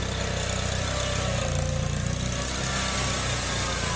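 Mudd-Ox 8x8 amphibious vehicle's engine running as it crawls on Adair tracks over the mud, its revs dropping from about three and a half seconds in.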